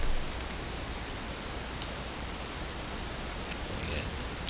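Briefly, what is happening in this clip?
Steady hiss from the recording's microphone noise.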